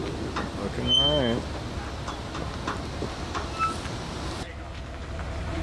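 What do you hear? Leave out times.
Pickup truck engine running low and steady while reversing a dump trailer.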